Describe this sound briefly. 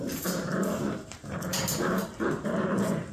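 Puppies growling in play as they tug at a toy together, a run of short growls one after another.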